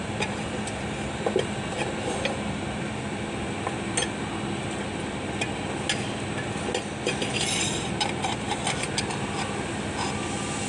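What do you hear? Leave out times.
Steel drive-shaft parts being handled on a workbench.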